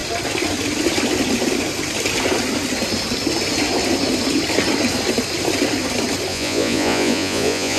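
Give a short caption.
Hot-spring water running over small cascades into the thermal pools, a steady rushing and splashing with no break.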